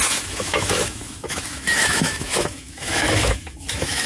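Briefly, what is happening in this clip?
Chain clinking and scraping against a rusty iron bore pipe as it is gripped and levered with a wooden pole to pull it out of the borehole, with irregular rustling and a few sharp metallic clicks.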